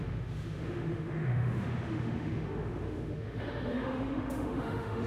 AMBPubl people walking up and down an echoey spiral staircase TK SASSMKH8020
Quite a few people walking up the 164 spiral steps of the Astoria Column as I walk down. It is quite narrow, crowded, and dizzying.
Microphones: Sennheiser MKH 8020 in SASS
Recorder: Zaxcom Maxx
ambience, crowd, echo, field-recording, people, reverb, spooky, talking, voices